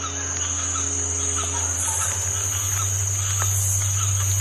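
Nature ambience: a steady high-pitched insect chorus, with small chirps repeating about twice a second over a low hum.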